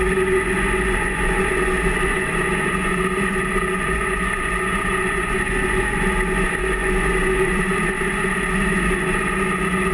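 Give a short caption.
Motorcycle engine running steadily while riding, heard from on board the bike.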